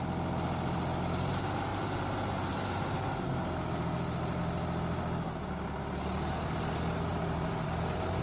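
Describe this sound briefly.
Sonalika DI 750 tractor's diesel engine running steadily while its hydraulics tip the trailer to dump a load of soil, the engine note shifting a few times.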